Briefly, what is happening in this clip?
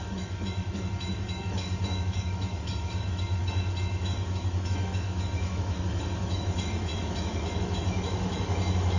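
Union Pacific diesel locomotive leading a freight train on the approach: a steady low engine rumble that grows gradually louder as it draws near.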